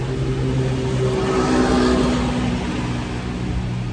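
A motor vehicle passing on the road: a steady low engine hum that grows louder to a peak about two seconds in, then fades.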